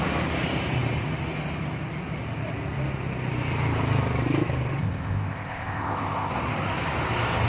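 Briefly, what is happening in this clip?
Congested city road traffic: engines and tyres of slow-moving vehicles making a steady rush over a low hum.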